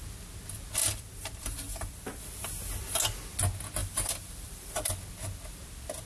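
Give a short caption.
Irregular sharp clicks and taps of plastic and small metal parts as an Acer Aspire V3-series laptop is taken apart by hand: cable connectors unplugged, the case handled, tools and parts set down.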